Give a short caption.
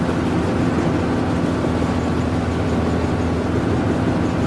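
Grape harvester running steadily, its engine droning close by as the machine works, with the conveyor carrying grapes.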